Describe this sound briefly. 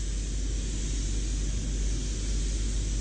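Compressed-air paint spray gun hissing as it sprays.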